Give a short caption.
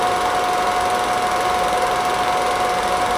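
Home-movie film projector running during the transfer: a steady mechanical whine with an even hiss.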